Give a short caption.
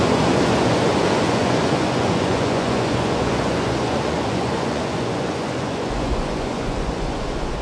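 Rushing water of a waterfall and rapids, a steady noise with no tones in it. It changes level abruptly several times.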